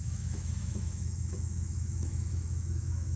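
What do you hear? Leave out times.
Crickets chirping in a steady high trill, over a steady low rumble.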